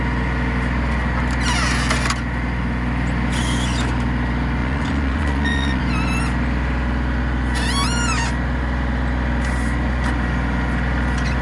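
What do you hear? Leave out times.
Kubota L3010 tractor's three-cylinder diesel engine running steadily under load while its backhoe digs out a tree stump.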